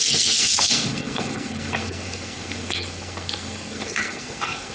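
Hands rubbed together for about a second, then near quiet with a few faint, scattered clicks.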